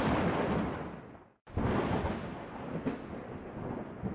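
Close thunder. A loud clap rolls on, fades and cuts off suddenly about one and a half seconds in. A second loud clap follows at once, with a sharp crack about three seconds in, then rumbles and slowly fades.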